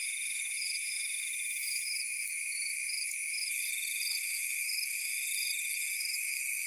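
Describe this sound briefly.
Night chorus of insects and frogs: steady, layered high-pitched trilling.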